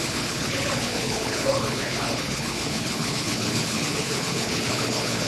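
Oxygen plant compressors running with a loud, steady mechanical noise, including a high-pressure booster compressor filling medical oxygen cylinders.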